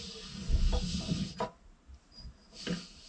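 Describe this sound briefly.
Handling noises.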